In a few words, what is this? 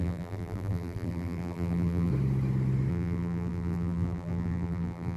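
road traffic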